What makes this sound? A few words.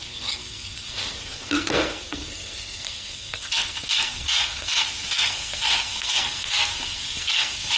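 wire brush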